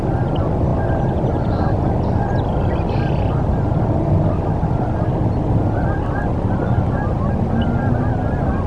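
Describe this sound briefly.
A large flock of waterfowl honking and calling continuously, many overlapping calls at once.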